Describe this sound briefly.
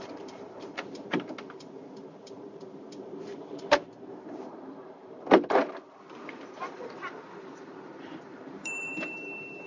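Car cabin sound as the car pulls up and stops at the kerb.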